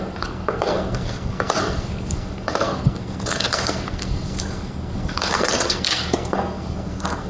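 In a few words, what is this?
Go stones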